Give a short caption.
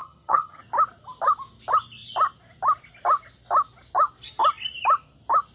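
White-breasted waterhen lure call played from a speaker.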